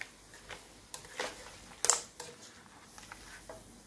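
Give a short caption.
Black spatula knocking and scraping against a wok while stir-frying crab and seafood in sauce: a few short scattered clacks.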